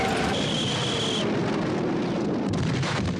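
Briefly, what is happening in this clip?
Battle sound from a war film: a dense, steady roar of explosions and gunfire.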